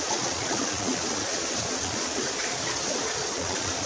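River water flowing, a steady rushing with no pauses or changes.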